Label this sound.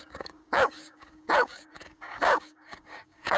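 dog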